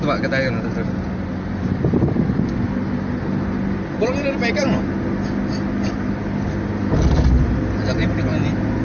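Engine and road noise heard from inside the cabin of a vehicle driving on a highway. The engine hum is steady, then drops deeper and grows louder about seven seconds in.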